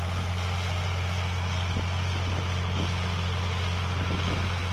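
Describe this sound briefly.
Massey Ferguson 1134 tractor's diesel engine running steadily under load while pulling an offset disc harrow, with a few knocks.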